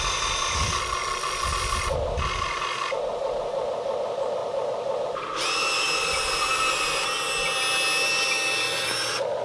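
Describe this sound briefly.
Small electric motors of a 1/14-scale RC excavator whining steadily as it works, the pitch and loudness jumping abruptly several times.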